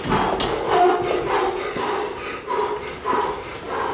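A lifter's heavy, sharp breaths through the nose, repeated about every half second, as he braces under a loaded barbell for a heavy squat.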